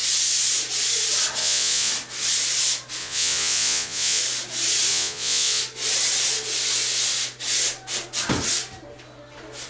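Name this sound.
pole sander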